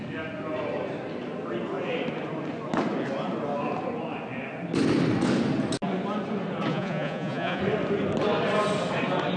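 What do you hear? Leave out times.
Indistinct voices echoing in a large indoor hall, with several sharp, heavy thuds scattered through it.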